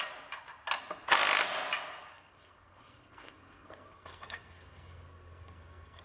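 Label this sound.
power tool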